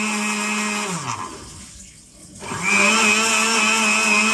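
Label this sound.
blender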